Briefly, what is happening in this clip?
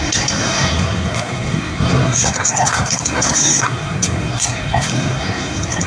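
Mostly quiet: faint scuffles and a few sharp clicks.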